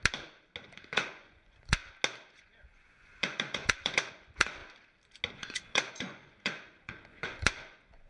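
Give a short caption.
Revolver and other gunfire on a shooting range.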